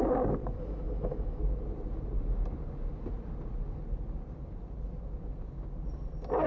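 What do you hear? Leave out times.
Inside a car driving on wet roads: a steady low rumble of engine and tyres.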